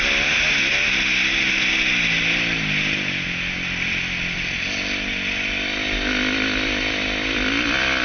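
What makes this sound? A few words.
dirt bike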